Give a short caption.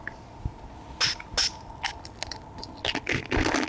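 Crisp pani puri crunching and crackling as it is bitten and chewed.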